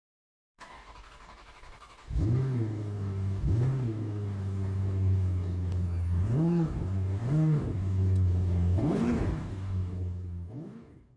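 Car engine starting about two seconds in, then running with several quick throttle blips that rise and fall in pitch, fading out near the end.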